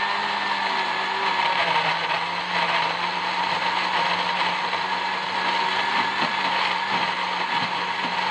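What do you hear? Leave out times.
Electric kitchen blender running, grinding shallots, garlic, candlenut, turmeric and tomato with a little water into a spice paste.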